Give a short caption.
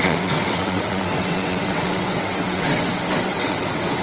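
Cassette air-conditioner indoor unit scraping and knocking against the false-ceiling frame as it is pushed up into the opening.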